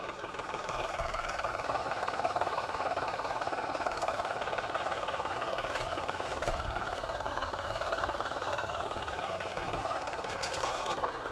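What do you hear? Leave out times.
New Holland tractor's diesel engine running steadily while its front loader and log grapple handle a log.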